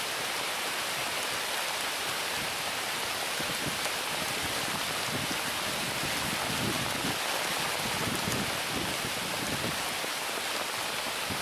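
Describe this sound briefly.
Heavy rain pouring down steadily on willow foliage and grass, an even hiss with a few soft low thuds of drops scattered through it.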